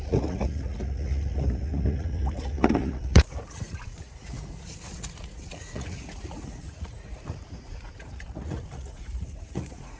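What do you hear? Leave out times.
Wind buffeting the microphone on an open boat, a steady low rumble with scattered knocks.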